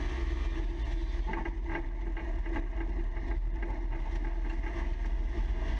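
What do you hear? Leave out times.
Trabant stock car's engine running hard on a dirt track, heard from inside the stripped cabin over a heavy low rumble from the car bouncing along.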